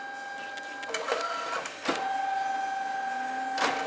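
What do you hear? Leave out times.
HiTi dye-sublimation photo printer printing from a smartphone.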